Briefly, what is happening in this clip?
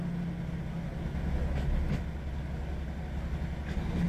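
Cabin sound of a Class 156 diesel multiple unit on the move: a steady low rumble from the engine and wheels on the track, with scattered sharp clicks of the wheels over rail joints.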